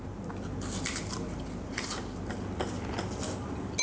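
People biting and chewing raw lalapan vegetables at close range, with several crisp crunches spread through. A sharp clink of tableware comes near the end.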